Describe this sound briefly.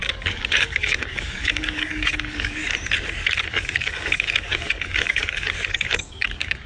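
Hands and fingernails working at the plastic ball housing of a Dyson DC41 vacuum cleaner, a rapid run of small plastic clicks and taps as the catch is pressed and pried at.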